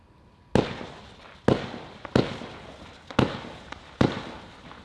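Celtic Fireworks 'Serenity' 35-shot 25mm firework cake firing: five loud shots about a second apart, each trailing off, with a few fainter pops between them.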